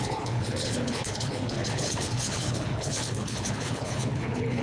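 Felt-tip marker scratching over a paper chart as a line of words is written: a run of faint, short pen strokes.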